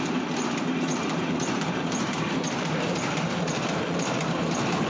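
Home-built bakso meatball-forming machine running empty: its motor and gear-driven cutter blades sliding back and forth make a steady, loud mechanical noise with a light tick about twice a second. Running without dough is what makes it this noisy ("agak berisik").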